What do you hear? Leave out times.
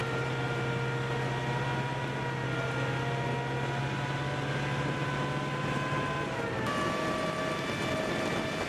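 Assault amphibious vehicle's engine and drivetrain running with a loud, steady whine.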